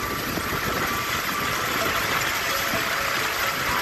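Steady engine and road noise of a car driving, heard from inside the vehicle.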